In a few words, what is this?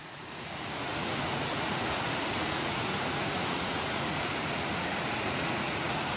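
spillway water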